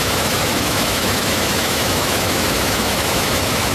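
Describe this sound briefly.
Steady, even rushing noise with no distinct events.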